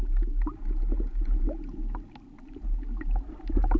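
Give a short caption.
Underwater sound heard through a GoPro's waterproof housing: water sloshing and gurgling over a low, uneven rumble.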